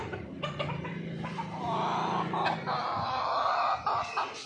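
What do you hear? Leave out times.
A Yokohama rooster crows.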